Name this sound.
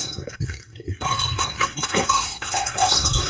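cowbell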